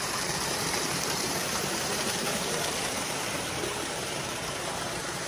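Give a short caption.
Steady rushing and splashing of water pouring from PVC pipes and churning in aerated fish-farm tanks.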